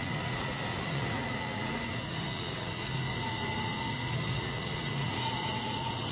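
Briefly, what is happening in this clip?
Bench brake lathe running, turning a brake rotor as its cutting bits resurface the rotor faces: a steady machine hum and hiss.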